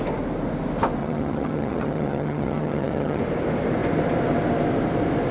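Steady running noise of a parked rear-engine motorcoach heard inside its passenger cabin, a low rumble under a broad hiss, with a sharp click about half a second in.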